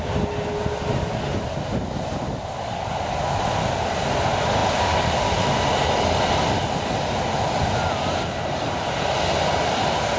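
Twin jet engines of an Airbus A330 running at low thrust as it taxis slowly: a steady rushing noise with a faint thin whine.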